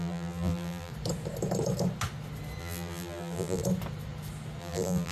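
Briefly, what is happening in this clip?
Several small groups of light clicks and taps from handling tools and parts at a phone-repair bench, over a steady low hum.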